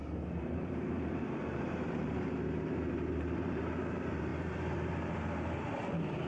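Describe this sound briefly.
Heavy diesel trucks running along the road, with engine and tyre noise throughout.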